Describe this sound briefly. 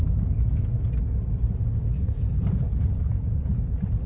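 Steady low rumble of a Ford Bronco driving along a dirt trail, heard from inside the cabin: engine and tyre noise on the unpaved track, with a few faint ticks.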